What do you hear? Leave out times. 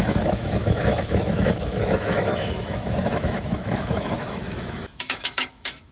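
Handheld butane blowtorch flame burning with a loud, steady rush as it sets an omelette alight on a flat-top griddle.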